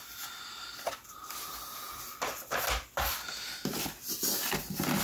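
Cardboard shipping case and plastic blister-card packs of die-cast cars being handled. It is very quiet at first; from about two and a half seconds in come light rustles and small clacks as cards are pulled out of the box.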